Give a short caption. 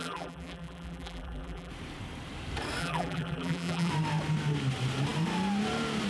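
Jeep engine revving as the Jeep churns through deep mud, its pitch rising and falling.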